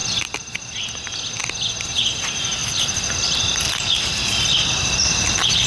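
Small multitool knife blade cutting a notch into a thin wooden stick: a few short, sharp snicks at irregular intervals as the blade bites the wood. Steady high-pitched insect chirping runs underneath.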